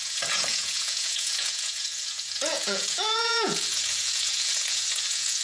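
Squid rings sizzling as they fry in oil in a non-stick pan, with scattered spitting pops and the clicks and scrapes of a slotted metal spoon turning them. About three seconds in, a short rising-then-falling cry cuts in.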